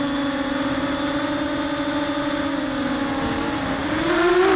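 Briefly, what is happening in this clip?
Electric motors and propellers of an FPV racing quadcopter on a Blackout Super Mini-H frame, whining steadily as it flies, heard close from on board. The pitch rises and falls with the throttle.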